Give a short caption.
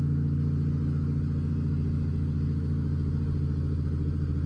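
The 525 hp Cummins ISX straight-six diesel of a fully loaded International ProStar dump truck, running under load and heard from inside the cab.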